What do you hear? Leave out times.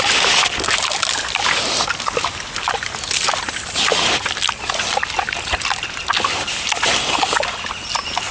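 Wild boar rooting with its snout in shallow muddy water.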